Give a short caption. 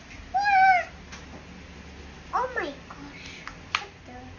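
Four short high-pitched vocal calls.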